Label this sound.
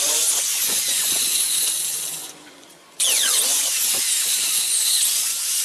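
power drill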